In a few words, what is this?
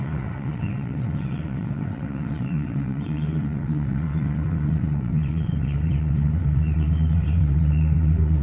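thunder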